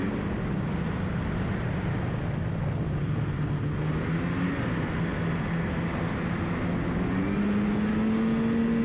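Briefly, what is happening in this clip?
Snowmobile engine running at a steady cruise.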